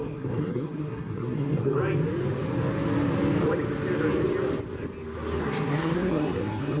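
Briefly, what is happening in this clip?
Several dirt-track race car engines running together as the cars circle the oval, their pitch rising and falling as they accelerate and lift through the turns.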